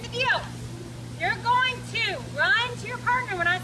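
Speech: a woman talking to a group of children, over a steady low hum.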